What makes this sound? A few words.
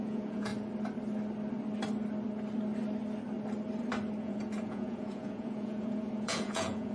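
metal clanking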